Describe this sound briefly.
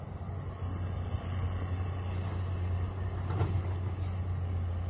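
Caterpillar E200B hydraulic excavator's diesel engine running steadily.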